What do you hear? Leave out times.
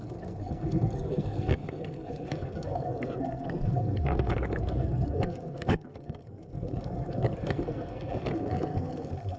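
Scuba diver breathing underwater through a Scubapro regulator: the exhaust bubbling and rumbling near the camera.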